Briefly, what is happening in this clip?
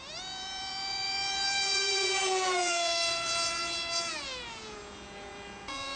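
Small electric foam RC jet model (a 600 mm YF-23) in fast flight, its motor giving a high whine.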